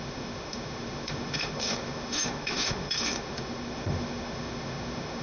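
Screwdriver and small screws clicking and scraping on a rusted metal sump pump housing: a cluster of short metallic clinks and scrapes lasting a few seconds, then one dull knock.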